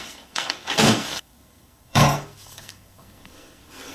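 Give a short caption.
A few light clicks.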